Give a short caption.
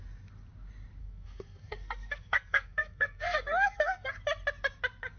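Rubber squeaky dog toy squeaking as a toy poodle bites and chews it.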